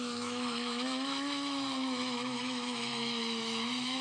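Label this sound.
motorcycle engine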